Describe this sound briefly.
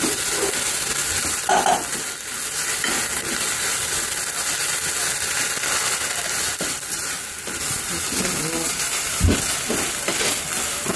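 Onions sizzling steadily as they are stir-fried in a frying pan until soft, with a few sharp clinks of the utensil against the pan.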